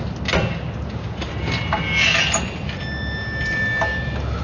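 Hydraulic trolley jack being let down under a Mazda MX-5 Mk1: two sharp clicks about two seconds apart, with a short rustle and a faint steady high squeal between them as the car's weight comes down.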